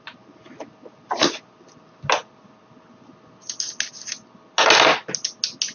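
Small clicks and knocks of objects being handled on a wooden table, with a louder clatter about four and a half seconds in as a pair of scissors and a knife are set down, followed by a few more light clicks.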